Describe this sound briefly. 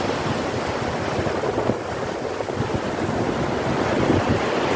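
Low surf breaking and washing up a sandy beach, with wind rumbling on the microphone.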